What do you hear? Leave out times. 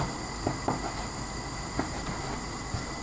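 A kitchen knife dicing raw chicken breast into chunks on a plastic cutting board: irregular, sharp taps of the blade striking the board.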